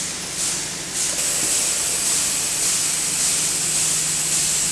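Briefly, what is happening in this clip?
Carton packing and sealing machinery on a bottle-packing line running: a loud steady hiss over a low hum.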